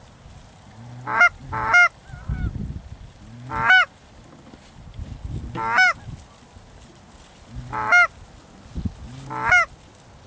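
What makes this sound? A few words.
goose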